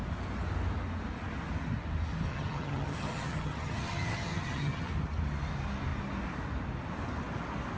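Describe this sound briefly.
Steady traffic noise of cars and other vehicles passing on a busy city street.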